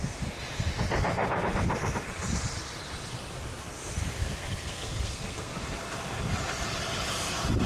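GWR 2800 class 2-8-0 steam locomotive No. 2807 approaching under steam with a steady hiss of steam. There is a brief rapid clatter about half a second in, and louder, pulsing chuffing and rumble near the end.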